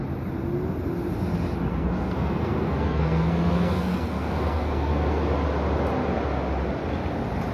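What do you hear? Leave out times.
City street traffic.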